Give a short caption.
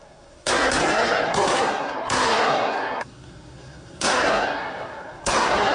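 Gunfire in a simulated attack drill.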